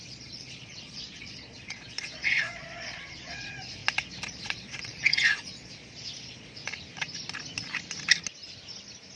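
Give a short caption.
Wooden pestle pounding rice in a stone mortar.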